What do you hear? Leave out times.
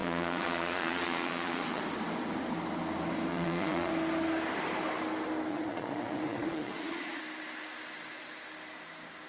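Great Western Railway diesel multiple unit running alongside the platform at close range, a loud engine drone with a steady hum.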